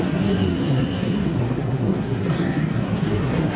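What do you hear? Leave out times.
Freight train of covered grain hopper cars rolling past close by: a steady rumble of steel wheels on rail with clickety-clack over the rail joints.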